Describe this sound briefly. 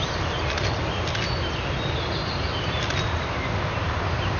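Steady outdoor ambience: a constant low rumble and hiss, with birds chirping now and then.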